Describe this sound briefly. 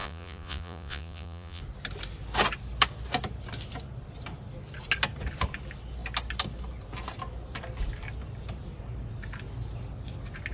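Scattered small clicks and plastic rattles as a screwdriver and hands work the turn signal switch loose from a Mercedes-Benz W210 steering column, with a steady low rumble underneath.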